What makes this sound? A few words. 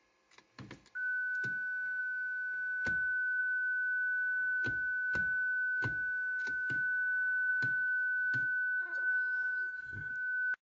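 car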